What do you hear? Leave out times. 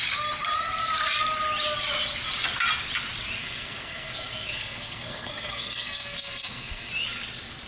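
Birds singing, with short repeated chirps and high trills, over the steady trickle of a small running stream.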